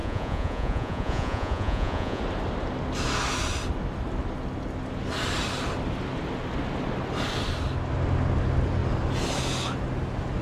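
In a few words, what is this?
breathing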